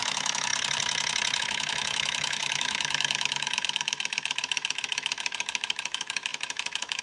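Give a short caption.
Pre-1910 Bing Stirling hot-air engine running, its piston and linkage clattering in a rapid, even ticking.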